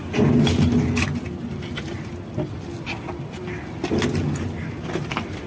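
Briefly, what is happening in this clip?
Dry, thorny brushwood being handled and pushed down into a clay tandoor oven pit: scattered rustling, scraping and snapping of twigs against the earthen walls.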